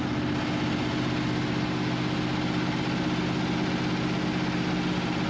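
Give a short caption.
Ford 59AB flathead V8 running through straight pipes, heard from inside the cab while driving.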